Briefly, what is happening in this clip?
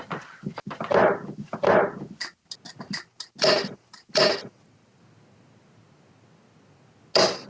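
Darts being pulled out of a bristle dartboard: a run of light clicks and knocks.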